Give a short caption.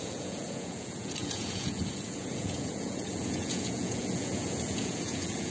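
Cyclone storm wind and rain, a steady low rushing noise with a few faint ticks.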